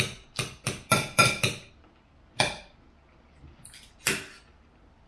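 Knife and fork clinking and scraping against a dinner plate while cutting food: a quick run of about half a dozen clinks in the first two seconds, then two single clinks, one about halfway and one a little later.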